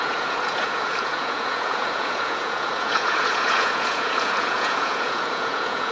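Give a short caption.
River rapids rushing, growing gradually louder as the kayak draws near the white water.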